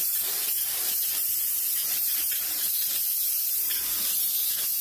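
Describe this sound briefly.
Spray foam gun hissing steadily as it sprays rigid polyurethane foam, with a low rumble underneath.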